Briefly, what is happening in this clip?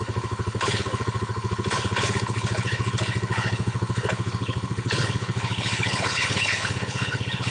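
ATV engine idling steadily with a fast, even chug, broken by a few sharp metallic clanks.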